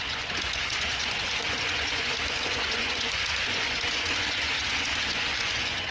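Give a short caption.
HO scale model freight cars rolling close past, their metal wheels clicking rapidly over the rail joints above a steady rumble.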